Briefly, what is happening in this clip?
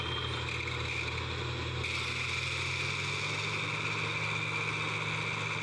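Diesel engine and compressor of a truck-mounted borewell drilling rig running steadily under load, with a constant hiss.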